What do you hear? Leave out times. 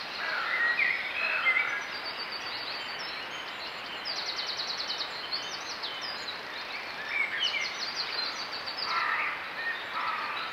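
Dawn chorus: several songbirds singing.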